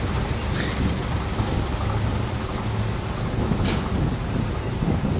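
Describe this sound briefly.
Heavy truck's engine running steadily as it slowly tows a low-loader trailer carrying a tram, a low rumble.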